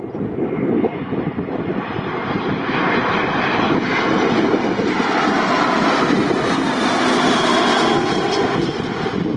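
Airbus A320's IAE V2500 turbofan engines on landing approach: a jet rumble and rushing noise with a high whine, growing louder as the airliner passes close by, peaking a little past the middle and easing slightly near the end.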